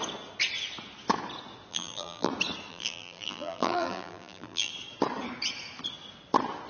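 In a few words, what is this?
tennis rally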